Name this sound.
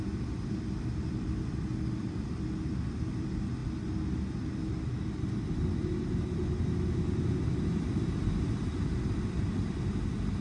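airliner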